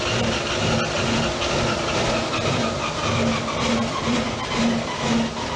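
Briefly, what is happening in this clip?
Milwaukee cordless drain snake running to clear a plugged drain stack.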